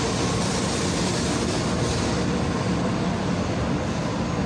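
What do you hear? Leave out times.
N700 series Shinkansen pulling out of the platform and running past, a steady rumble and rush of train noise.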